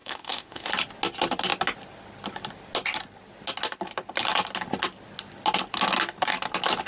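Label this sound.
makeup containers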